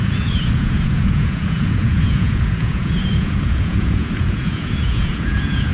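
Birds calling from the lakeshore woods: short chirps, roughly one a second, over a steady low rumble.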